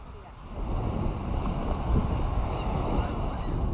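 Wind buffeting the microphone over breaking surf, getting loud about a second in, with faint high children's shouts near the end.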